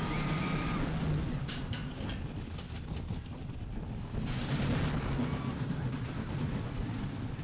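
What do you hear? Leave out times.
Roller coaster train running along the track: a loud, steady rumble and rattle of the cars on the rails.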